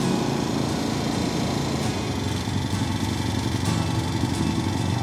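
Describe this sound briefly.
Moto Guzzi SP motorcycle with sidecar under way, its air-cooled V-twin engine running steadily at an even speed.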